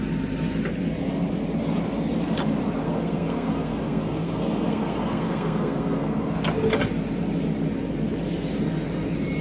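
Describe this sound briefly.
Diesel engine of a JCB backhoe loader running while it digs, steady and low-pitched.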